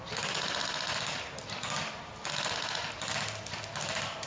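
Airsoft electric rifles firing full-auto bursts: rapid, evenly spaced clacks, three bursts of about a second each.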